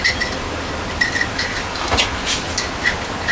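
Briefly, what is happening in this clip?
Small, sharp metal clicks and taps in scattered groups as an Evinrude/Johnson V6 outboard connecting rod and its cap are handled and fitted back together. A faint steady low hum runs underneath.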